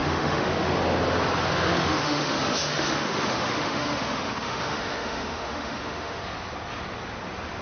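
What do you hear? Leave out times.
Heavy diesel engines of a hydraulic excavator and dump trucks running steadily, mixed with road traffic.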